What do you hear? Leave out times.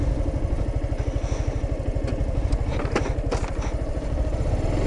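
Motorcycle engine running steadily at low revs.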